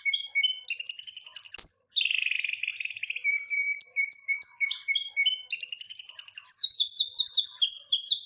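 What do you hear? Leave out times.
White-rumped shama (murai batu) singing.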